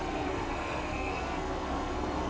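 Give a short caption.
Diesel railcar engine idling steadily, heard from the driver's cab.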